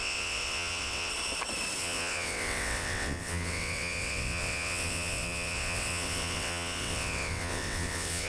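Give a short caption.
Onboard sound of a Tamiya TT-01 radio-controlled car's electric motor and gear drive whining, the pitch climbing and dropping several times as the throttle is worked. Under it runs a constant rumble of the tyres on rough, wet tarmac.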